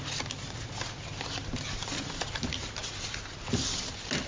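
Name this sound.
playing cards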